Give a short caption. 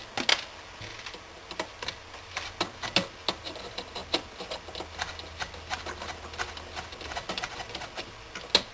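Irregular sharp clicks and taps of a metal driver working screws on the soft starter's metal housing and terminal block.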